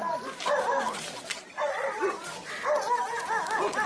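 A dog yelping and whimpering in short, repeated rising-and-falling cries, with people's voices mixed in.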